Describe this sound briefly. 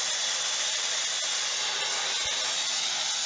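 Acetylene turbo torch flame running with a loud, steady hiss.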